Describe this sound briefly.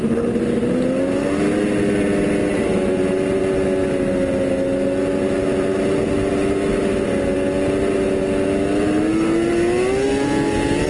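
Yamaha SRX 700 three-cylinder two-stroke snowmobile engine running through a loud racing exhaust can while riding.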